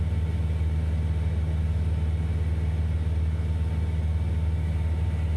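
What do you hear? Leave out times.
Single-engine light aircraft's engine and propeller running steadily in cruise, heard inside the cockpit as a loud, even drone with no change in pitch.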